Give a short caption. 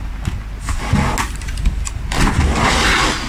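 Plastic card-sleeve pages of a ring binder being handled and turned.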